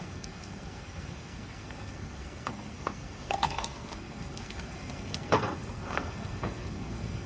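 Whiskey poured from a bottle over ice in a paper cup, with a few light clicks and knocks of the bottle and ice cubes being handled; the sharpest knock comes about five and a half seconds in, over a steady low background noise.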